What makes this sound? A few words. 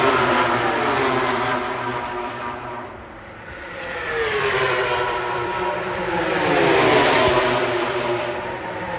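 racing motorcycle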